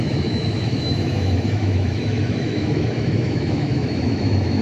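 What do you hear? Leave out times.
Red electric multiple unit running past on the rails and drawing away.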